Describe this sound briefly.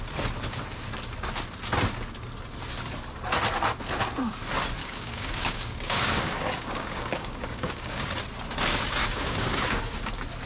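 Rummaging through garbage bags in a dumpster: plastic bags crinkling and rustling in irregular bursts.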